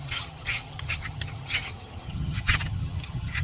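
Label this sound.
wood scraping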